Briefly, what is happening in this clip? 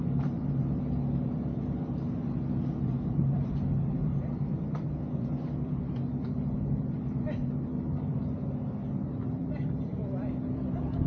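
Steady low hum of a vehicle or motor, holding several tones that shift in pitch now and then, with scattered light ticks over it.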